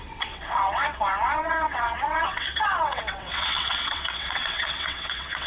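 A person's voice rising and falling in pitch with no clear words, followed in the second half by a quick run of clicks.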